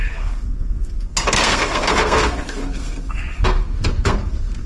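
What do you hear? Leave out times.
Kitchen oven's control panel beeping as it is set to broil.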